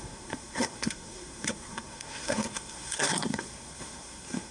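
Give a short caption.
Metal hand tool and stainless steel U-bolt hardware on a teak deck pad being worked by hand: scattered sharp metal clicks, clinks and small scrapes.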